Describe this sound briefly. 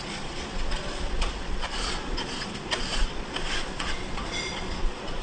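Metal spatula scraping and tapping on a hot steel teppanyaki griddle as fried rice sizzles.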